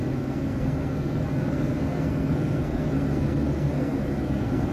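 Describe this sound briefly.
Car engine and road noise heard from inside the cabin while driving.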